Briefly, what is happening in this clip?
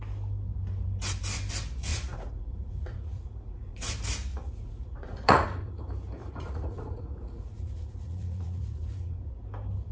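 Aerosol dry shampoo sprayed into hair in several short hissing bursts, with quieter rubbing of a brush and fingers through the hair between them.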